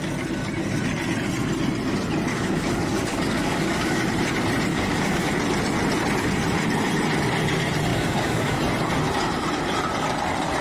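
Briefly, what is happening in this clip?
An engine-driven Krone round baler working steadily.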